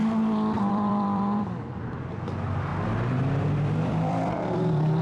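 A car engine revving up hard and holding high revs, then dropping away about one and a half seconds in before climbing again more slowly and holding steady.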